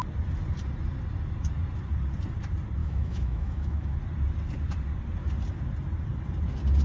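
A short steady beep at the start, then the steady low rumble of road and engine noise inside a moving taxi's cabin, a little louder near the end.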